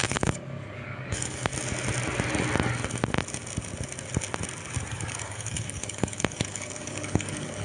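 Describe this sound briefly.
Stick (arc) welding on a steel hammer head.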